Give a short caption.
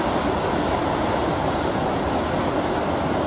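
Steady rush of surf and breaking waves, with the faint steady hum of a fishing boat's engine under it.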